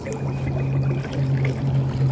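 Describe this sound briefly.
Kayak paddling in calm water: water trickling and dripping off the paddle and lapping at the hull, over a steady low hum.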